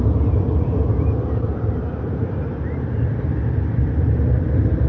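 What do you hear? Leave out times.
A steady low rumble that swells and eases slightly, with faint wavering tones above it.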